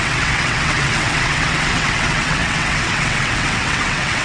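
Steady rush of churning, aerated water in a koi pond, with a low steady hum underneath.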